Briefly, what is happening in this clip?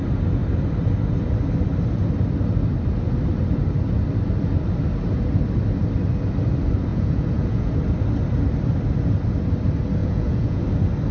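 Steady engine and airflow roar inside the cabin of an Airbus A320 airliner climbing out after takeoff, heaviest in the low end, with a faint steady hum above it.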